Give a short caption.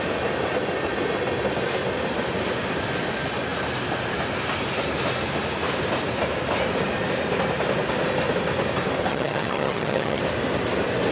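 Freight cars of a long Norfolk Southern manifest train rolling past close by: a steady rumble of steel wheels on rail, with rapid clicking as the wheels cross rail joints.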